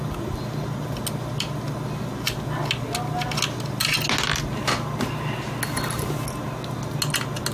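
Small metallic clicks and clinks of a screwdriver turning tiny screws out of a Radeon RX 480 graphics card, scattered irregularly, with the loudest cluster of clinks about three and a half seconds in. A low steady hum runs underneath.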